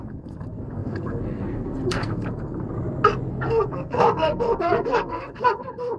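A high-pitched human voice making short sounds that bend up and down, mostly in the second half.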